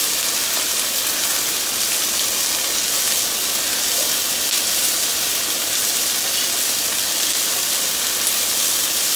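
Turkey bacon sizzling steadily on a hot stovetop griddle, with one short light tap about four and a half seconds in.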